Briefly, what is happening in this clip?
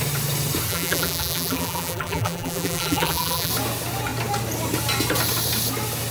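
Automatic assembly and pressing machine with a rotary indexing table running.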